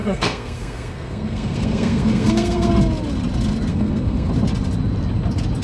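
Roller coaster chain lift hauling the car up a vertical lift hill: a dense, steady clanking rattle that grows louder about one and a half seconds in, with fast clicking on top. A single knock comes just after the start.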